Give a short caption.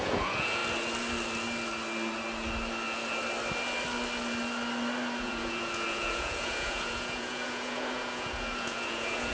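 ProTeam upright commercial vacuum cleaner running steadily with a high motor whine as it is pushed back and forth, pre-vacuuming a soiled carpet.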